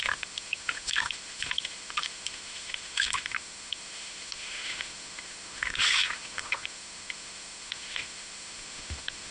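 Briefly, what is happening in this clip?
Underwater sound picked up by a diver's camera over a shallow rocky reef: many scattered sharp clicks and crackles, with several short bursts of bubbling and water rush.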